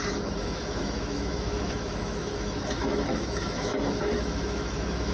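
Handfuls of bean sprouts dropped into a pot of water among banana-blossom pieces: soft rustles and light knocks, with one sharp knock about two-thirds of the way through as the loudest sound, over a steady low hum.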